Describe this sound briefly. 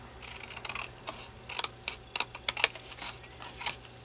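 Scissors snipping paper in many short cuts, with paper being handled.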